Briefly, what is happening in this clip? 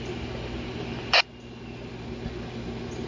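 BTECH handheld radio monitoring a police channel between calls: a clipped voice fragment early on.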